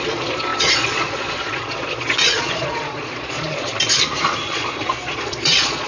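Metal spatula stirring and scraping chicken curry around a metal kadhai, with three sharp clinks of the spatula on the pan, the loudest about two seconds in and near the end.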